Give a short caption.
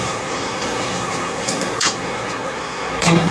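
Scattered metallic clicks and clinks of a motorcycle rear axle, spacers and axle nut being handled and fitted at the wheel hub.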